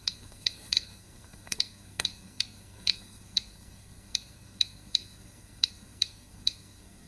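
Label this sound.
Geiger counter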